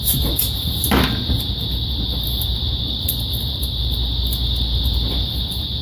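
Small clicks and taps of hands handling a roll of tape and the removed coin-cell BIOS battery on a desk, the sharpest tap about half a second in. A steady high-pitched whine and a low hum sit underneath.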